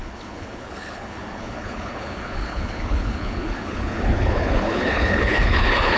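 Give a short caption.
Twin turbofan engines of a Boeing 767-300 on approach with gear down, growing steadily louder as the airliner closes in. The sound is a rising whine with two steady tones over a low, gusty rumble.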